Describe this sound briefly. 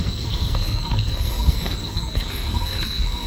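Forest insects chirring: a steady high-pitched drone with a lower, rapidly pulsing chirp beneath it. A low rumble, like wind or handling on the microphone, runs under the insects.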